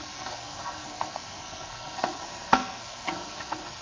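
Rammer knocking in the bore of a demi-falconet cannon as the charge is rammed home: a handful of short sharp knocks, the loudest about two-thirds of the way through.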